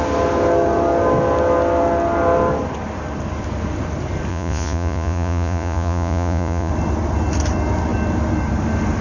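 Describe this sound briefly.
Norfolk Southern diesel freight locomotive sounding its air horn, a chord of several notes, for a grade crossing as it approaches.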